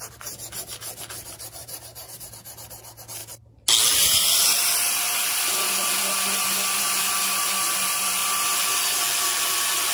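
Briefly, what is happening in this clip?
Rust being worked off a steel knife blade.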